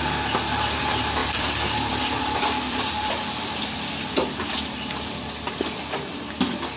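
A cow being hand-milked: thin streams of milk squirting into a small bowl, a soft hissing patter, with a few sharp knocks, the loudest near the end.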